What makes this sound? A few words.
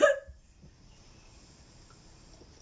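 cough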